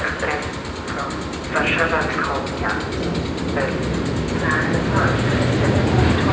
Poznan, main train station, platform - between two idling trains
binaural rec. walking around the platform before getting on the train. station announcements. passengers arriving at the platform. swooshes and clatter of the idling trains on both tracks.